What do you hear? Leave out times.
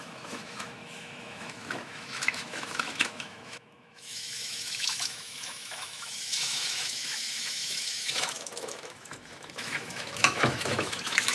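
Dishes being washed by hand in a stainless steel sink: water from the tap, rubber-gloved hands scrubbing bowls with a sponge with a squeaky-clean rubbing, and the knocks and clinks of dishes.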